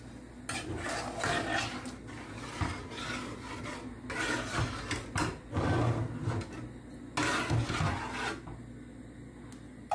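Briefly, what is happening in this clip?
A metal spoon stirring and scraping inside a saucepan of sausage and ground beef in watery sauce, in several bouts.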